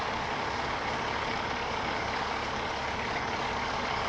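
Truck engines idling: a steady drone with a constant hum over it.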